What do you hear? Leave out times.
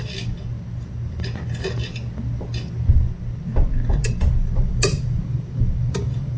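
Scattered light clicks and ticks at irregular intervals as a fan's wire mounting clip is worked onto a be quiet! Dark Rock 4 CPU cooler's fan frame, over a low steady hum.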